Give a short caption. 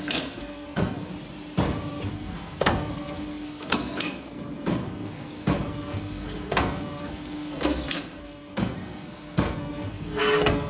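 Hydraulic CNC tube punching machine punching holes in a steel tube.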